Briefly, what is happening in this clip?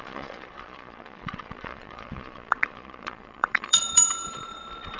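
Bicycle bell on a mountain bike: a couple of short pings.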